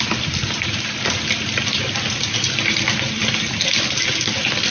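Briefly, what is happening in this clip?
Fish steaks deep-frying in hot oil in a metal wok.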